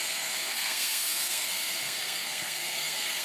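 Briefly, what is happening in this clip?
Bulleid Battle of Britain class steam locomotive 34070 Manston standing with steam hissing steadily.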